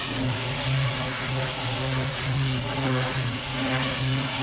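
Blade Fusion 180 electric RC helicopter flying low, its rotor giving a steady buzz over a high whine from the electric motor. The sound rises and falls slightly as the helicopter moves.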